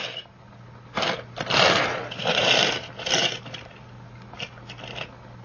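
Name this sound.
toy train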